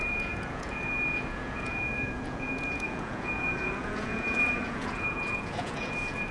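Warning beeper sounding a steady series of short, high beeps, about ten of them, evenly spaced at roughly one every three-quarters of a second. Under it is the low rumble of a stainless-steel R211A subway car rolling slowly past on street track.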